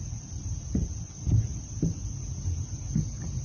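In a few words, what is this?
footsteps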